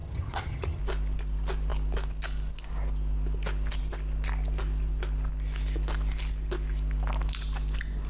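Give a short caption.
Close-miked eating sounds: biting, chewing and wet mouth clicks.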